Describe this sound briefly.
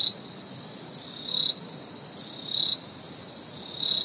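Chorus of night-calling insects.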